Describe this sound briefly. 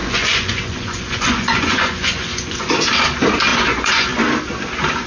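Scattered metallic clinks and knocks, a dozen or so irregular strikes, from the chain and steel parts as an automatic transmission chained to a floor jack is handled and worked on behind the engine.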